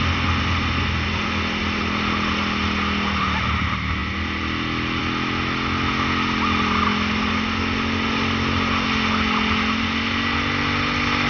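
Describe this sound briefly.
Aprilia Tuono's 60-degree V-twin engine on the move through a run of corners, its pitch rising and falling again and again as the throttle is rolled on and off. Wind rushes steadily over the microphone.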